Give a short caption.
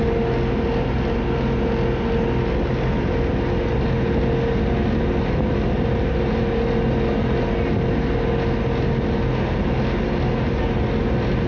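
Friendship ferry boat under way, its engine running at a steady, even drone with a few constant hum tones.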